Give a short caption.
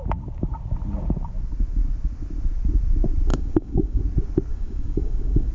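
Underwater river sound picked up by a camera in its waterproof housing: a loud, muffled low rumble of moving water.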